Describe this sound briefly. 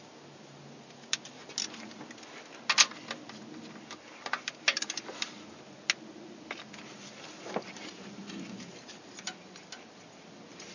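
Scattered light metallic clicks and clinks of a wrench and feeler gauge on the rocker arm adjusting screw of a Cummins 5.9 12-valve diesel, setting the valve lash clearance. The clicks come at irregular intervals.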